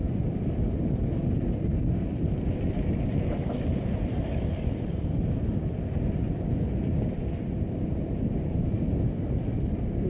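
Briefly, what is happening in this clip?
Wind rushing over a helmet-mounted camera's microphone on a moving downhill mountain bike, with the rumble of the tyres rolling over the street.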